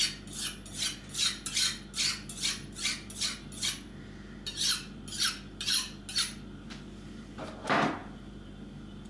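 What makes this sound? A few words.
knife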